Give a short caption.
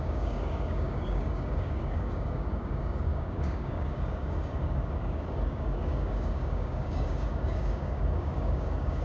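Chicago CTA Brown Line elevated train heard from inside the car while it runs along the elevated track: a steady, deep rumble of wheels on rail.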